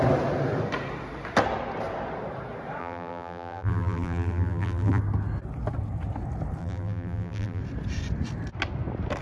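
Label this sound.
skateboard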